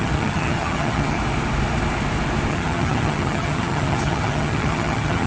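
Winch truck engine running steadily at idle, holding an even level, while the rig stands ready to pull.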